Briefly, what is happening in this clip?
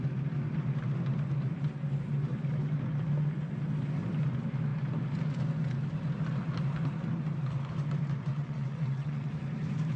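Small engine running steadily at an even pitch for the whole stretch, with faint clicks and ticks over it.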